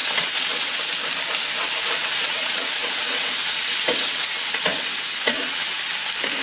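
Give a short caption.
Halibut fillets sizzling steadily in olive oil on a hot stovetop griddle, with a few light scrapes of a metal spatula shifting them so they don't stick.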